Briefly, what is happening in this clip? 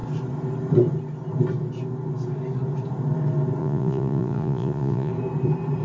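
Steady low rumble of a car driving, road and engine noise.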